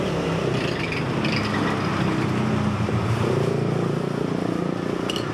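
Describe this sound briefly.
Steady, loud road-traffic noise.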